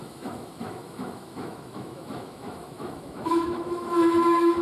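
Steam locomotive moving off slowly, its exhaust chuffing at about two to three beats a second. About three and a half seconds in, a steam whistle sounds one steady note, held for about a second and a half and louder than the chuffing.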